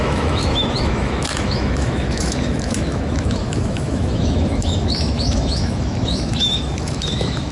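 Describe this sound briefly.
A tuxedo cat chewing dry kibble, with irregular small crunches. Small birds chirp in a few short runs in the background.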